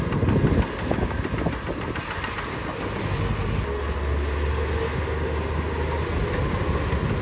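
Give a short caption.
Shantui DH17B2 crawler bulldozer working.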